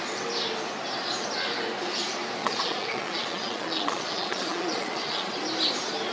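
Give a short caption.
Outdoor birdsong: many birds chirping busily over steady background noise.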